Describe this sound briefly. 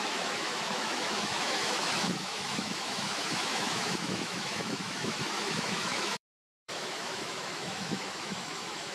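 Steady, loud rushing noise, hiss-like and even, with no clear calls or knocks.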